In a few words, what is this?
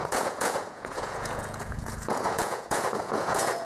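handgun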